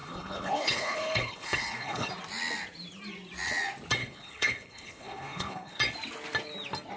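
A large knife knocking sharply on a wooden log chopping block as fish is cut and scraped on it, about seven knocks spread through the stretch, with repeated animal calls between them.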